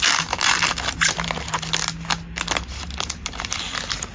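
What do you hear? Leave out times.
Wrapper of a Betrayers of Kamigawa booster pack crinkling as it is handled and torn open by hand.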